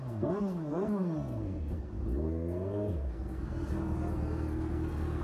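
Kawasaki Z1000's inline-four engine with a loud exhaust, blipped up and down twice in quick succession, revved once more a couple of seconds in, then settling to a steady idle.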